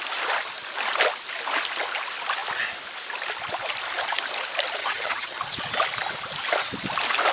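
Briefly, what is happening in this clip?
Water splashing and lapping, a steady, irregular rush of many small splashes.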